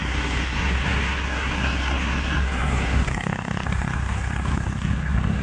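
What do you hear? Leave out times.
Tractor diesel engine running steadily while it drives a multi-crop threshing machine, with the thresher's drum and blower adding a constant rushing hiss over the engine's low hum.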